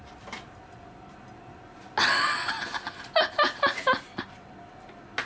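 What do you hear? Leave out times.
A woman laughing.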